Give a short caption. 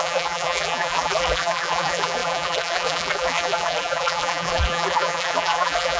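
Shallow stream babbling steadily over mossy stones and through small riffles.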